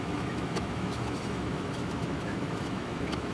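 Steady low mechanical hum of a running motor or fan, with a few faint light taps as wooden pieces are set on a plywood panel.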